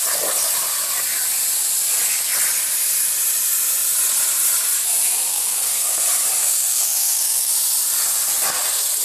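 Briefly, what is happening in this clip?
CNC plasma cutter torch hissing as it cuts 16-gauge steel sheet.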